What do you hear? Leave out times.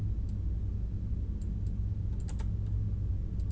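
Irregular clicks of a computer mouse and keyboard, about a dozen scattered through the stretch, over a steady low hum.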